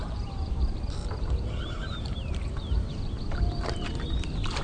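A hooked fish splashing at the water surface near the end as it is reeled in to the landing net, with a few short high chirps a couple of seconds in and a steady low rumble underneath.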